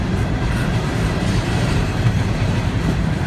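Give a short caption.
Empty Norfolk Southern coal cars rolling past slowly: a steady low rumble with the wheels clacking over the rail joints and a few sharper clanks.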